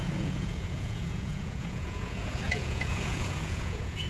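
Steady low background rumble, with one sharp metallic clink about two and a half seconds in as a long steel ladle knocks against the big aluminium biryani pot while chicken curry is spooned onto the rice.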